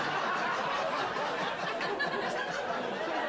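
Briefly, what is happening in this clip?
Comedy club audience laughing, a sustained wave of crowd laughter that holds at a steady level.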